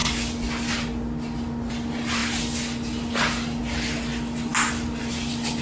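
Soft swishes of jacket fabric and body movement as a person turns around, several brief rustles with one sharper click about four and a half seconds in, over a steady low electrical hum.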